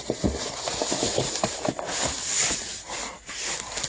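Cardboard box and plastic-wrapped packaging being handled and shifted: an irregular run of light knocks and taps, with a short rustle of plastic about two seconds in.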